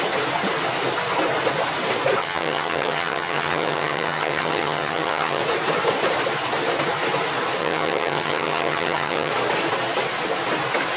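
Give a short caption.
Steady rush of running water.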